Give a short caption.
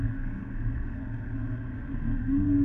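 Car engine and road noise heard from inside the cabin while driving, a steady drone.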